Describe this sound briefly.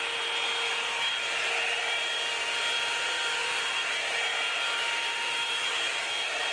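Revlon One-Step hair dryer brush on its cool setting, running continuously as it is drawn through hair: a steady rush of blown air with a constant motor whine.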